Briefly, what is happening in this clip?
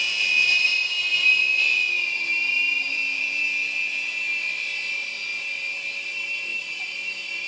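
Amewi Firestorm Pro micro RC helicopter in flight, its small battery-powered electric motors and rotors making a steady high-pitched whine that drifts slightly up and down in pitch as the throttle changes.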